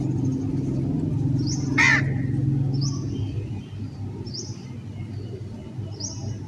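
A bird gives one loud, harsh call about two seconds in. A small bird repeats a short high chirp about every second and a half, over a low background rumble that fades about three and a half seconds in.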